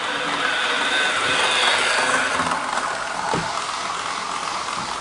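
Model train running on the layout's track: the steady whirr of its small electric motor and wheels, with a faint whine, dropping away shortly before the end.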